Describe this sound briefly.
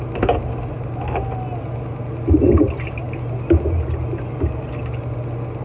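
Dishes and utensils clattering as they are washed and set into a drying rack beside a small sink.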